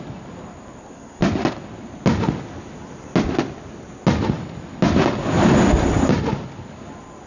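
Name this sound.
fireworks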